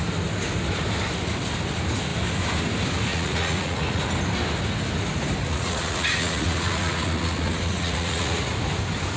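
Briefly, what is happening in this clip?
Freight cars (covered hoppers, tank cars and boxcars) rolling past, a steady rumble of steel wheels on rail.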